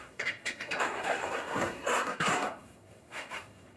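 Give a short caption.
Knocks and rustling of handling.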